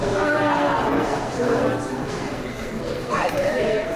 Appleton, WI, USA - Café
The sounds of the café during the dinner rush. The muzak starts immediately, at 0:25 you hear chair or table scrapes. At around 0:41, the background sound changes.
28 October